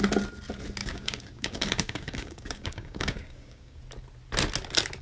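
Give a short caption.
Crinkling of a plastic Flamin' Hot Cheetos Puffs snack bag being tipped and shaken as the puffs are poured into a glass bowl.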